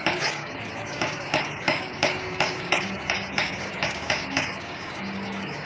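Rice being washed by hand in an aluminium pot of water: short rhythmic scrubbing swishes about three times a second that stop about four and a half seconds in.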